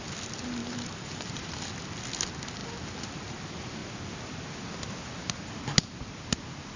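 A clear plastic bag crinkling and rustling as it is handled, over a steady hiss. A few sharp clicks come in the last two seconds, the loudest about five and a half seconds in.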